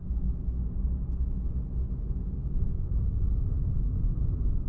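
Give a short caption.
Steady low rumble of road and engine noise heard inside the cabin of a Volkswagen Polo Sedan driving at an even pace.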